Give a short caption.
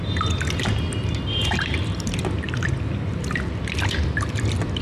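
Wet soap bars, a chandan haldi soap among them, being rubbed and squeezed together by hand in a steel bowl of water while being lathered.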